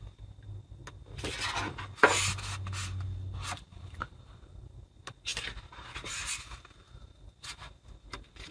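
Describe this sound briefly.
Pages of a large illustrated book being turned by hand.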